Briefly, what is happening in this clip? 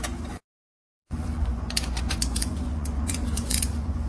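Ratchet wrench clicking in slow, separate strokes as a 14 mm spark-plug socket on an extension tightens a new spark plug into a BMW B58 engine.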